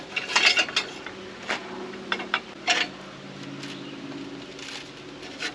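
A spool of fence wire being handled and set onto a metal spool holder: a string of irregular clicks and knocks, over a steady low hum.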